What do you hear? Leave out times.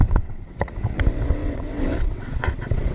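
Dirt bike engine revving up and down over and over as it is ridden hard along a rough woods trail. A heavy low rumble and scattered knocks and rattles run under it as the bike bounces over the ground.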